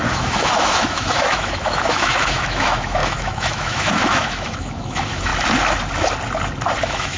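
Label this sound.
water splashing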